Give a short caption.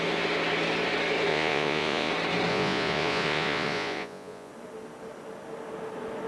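B-52 Stratofortress turbojet engines running, a steady whine over a rushing hiss.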